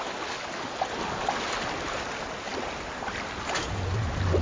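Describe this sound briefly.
Sea water washing and splashing around a sailboat.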